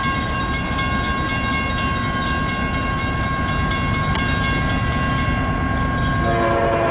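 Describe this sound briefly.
A CSX freight locomotive's horn sounds a series of blasts as the train closes on a grade crossing, the later blasts long and nearly run together, over a diesel rumble that grows louder.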